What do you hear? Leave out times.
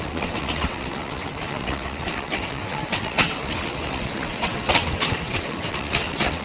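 Yangon Circular Line passenger train running, heard from the carriage window: a steady rumble with the wheels clacking over rail joints.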